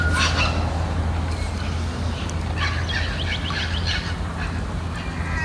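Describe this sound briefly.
Wild birds calling in scattered short bursts, some trilled.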